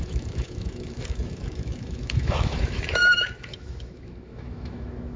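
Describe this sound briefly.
Bicycle rolling over rough pavement, with a jittery rumble and knocking.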